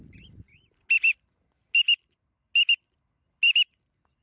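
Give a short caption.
Cockatiel contact calls.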